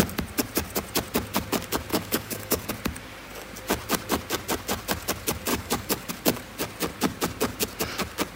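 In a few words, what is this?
felting needle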